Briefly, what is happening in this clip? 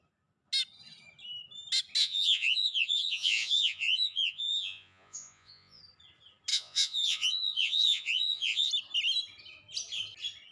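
Oriental magpie-robin (kacer) singing.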